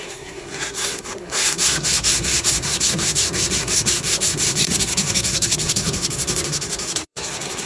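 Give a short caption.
Steel knife blade clamped in a vise being hand-sanded with quick, rhythmic back-and-forth strokes.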